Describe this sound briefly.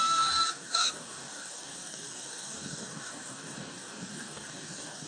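5-inch gauge C2 Atlantic live-steam locomotive running with a steady hiss of steam.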